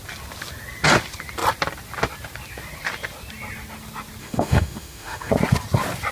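A dog panting while nosing a ball about, with a scatter of short sharp knocks and scuffs; the loudest comes about a second in and a cluster follows in the second half.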